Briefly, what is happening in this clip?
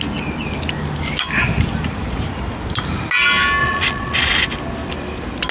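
Metal spoon scraping and clinking against enamel bowls, each clink ringing briefly: marinade scraped out of a small bowl.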